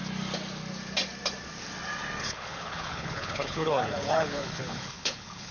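Vegetables sizzling as they are stir-fried in a steel wok, with a steady low hum from the gas burner beneath and a metal ladle knocking sharply against the wok three times. A voice is heard briefly about two-thirds of the way through.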